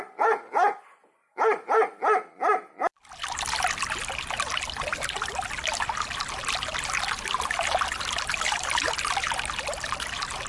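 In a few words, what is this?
dog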